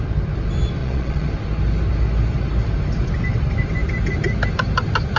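Steady low rumble of vehicle engines and traffic heard from inside a car's cabin. Near the end a quick run of light ticks comes in, about five a second.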